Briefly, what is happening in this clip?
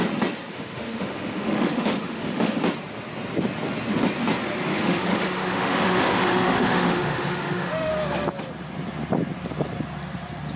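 Passenger train carriages passing within arm's reach, their wheels clattering over the rail joints.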